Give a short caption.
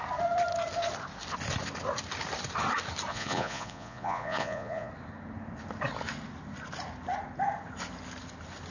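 Two dogs play-fighting, giving short vocal calls now and then, with scuffling and knocks from their bodies and paws on the grass.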